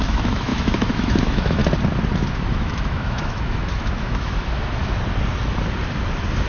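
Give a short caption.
Steady wind rumble on the microphone over city traffic noise.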